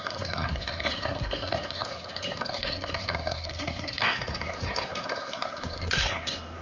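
Water bubbling in a glass dab rig as a dab is drawn through it: uneven gurgling pops, with louder bursts about three and a half seconds in and again near the end.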